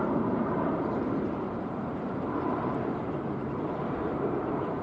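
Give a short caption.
Airbus A320 jet airliner on approach with its landing gear down.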